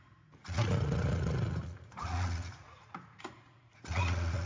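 Snowmobile two-stroke engine being pull-started with its recoil starter three times: each pull brings a second or so of engine noise, and it does not keep running.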